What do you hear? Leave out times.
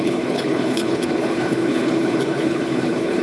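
Cabin noise inside a Boeing 737-800 taxiing on the ground: its wing-mounted CFM56-7B turbofans running at idle, a steady low hum with a few light ticks.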